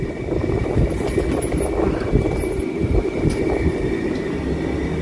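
Steady hum of an electric pedestal fan running, with a thin steady whine, and a few light clicks and rustles from handling a fabric suitcase.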